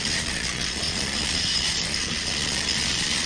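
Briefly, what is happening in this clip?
Long freight train of flat wagons loaded with steel coils rolling past close by: a loud, steady rumble and clatter of steel wheels on rail, with a thin, steady high squeal from the wheels.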